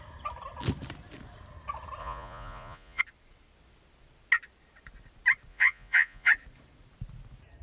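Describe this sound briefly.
Wild turkeys calling.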